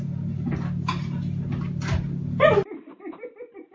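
A dog jumping and scrabbling at a kitchen oven door: quick clicks and taps of claws against the door and the wooden floor, over a steady low hum. A louder sharp sound comes about two and a half seconds in.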